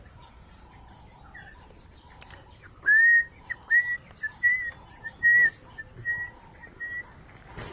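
A run of about ten clear whistled notes at one high pitch, starting about two and a half seconds in. The first note is the loudest and slides up into the pitch, and the rest are short notes in quick succession.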